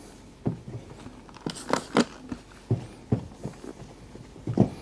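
Microfiber towel rubbed over a plastic headlight lens in short, irregular strokes, wiping polishing compound off with glass cleaner; a quick cluster of strokes about two seconds in and another near the end.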